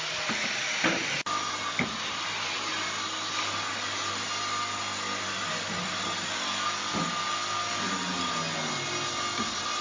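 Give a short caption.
Wooden mallet striking a nail into a hardwood door frame: sharp knocks in short groups of three or four, over a steady mechanical hum.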